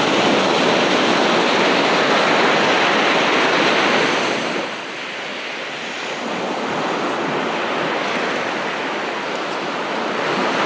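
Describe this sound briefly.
Ocean surf: waves breaking and washing up the shore.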